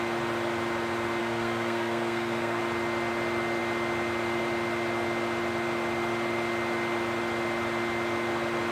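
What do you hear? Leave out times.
Echo backpack leaf blower running steadily: a constant engine-and-fan drone with a high steady tone over a rush of air.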